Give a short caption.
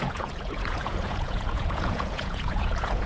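Water lapping and splashing in many small, irregular splashes against a sit-on-top kayak's hull, over a steady low rumble of wind on the microphone.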